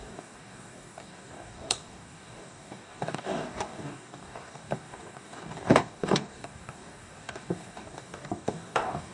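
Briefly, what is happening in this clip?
A cardboard figure box being handled and worked at with a knife: irregular taps, clicks and scraping rustles of hands and blade on the cardboard, with a few sharper knocks.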